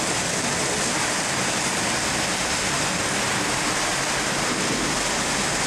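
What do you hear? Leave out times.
Thunderstorm rain and wind making a steady rushing noise.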